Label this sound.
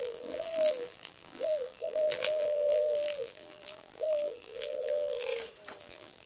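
dove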